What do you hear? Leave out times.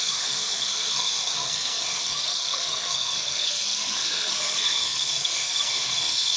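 Sawmill vertical band saw running with a steady high-pitched whine and hiss as a log is worked against the blade.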